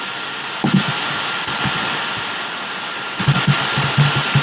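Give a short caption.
Typing on a computer keyboard: short runs of keystrokes with single clicks between them, over a faint steady hiss.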